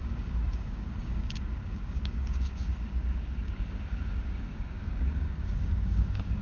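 Steady low rumble inside a car's cabin, with a few faint clicks from a plastic action figure and its clear plastic tray being handled.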